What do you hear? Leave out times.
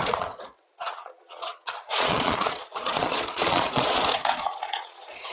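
Paper takeout bag crinkling and rustling in irregular bursts as it is handled and a paper fries carton is pulled out of it.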